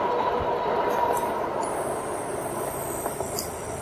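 Steady wind and tyre noise from an electric bike riding on pavement, with a faint steady whine that fades out about two seconds in as the bike slows. A thin high steady tone joins near the same moment.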